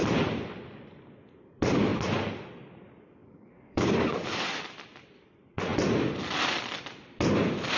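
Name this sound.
firework cake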